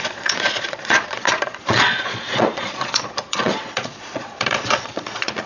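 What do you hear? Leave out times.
Hard plastic clicking, knocking and scraping as the front control panel of a Breville BJE510XL juicer is worked loose by hand and pulled out of the housing. The clicks and knocks come irregularly.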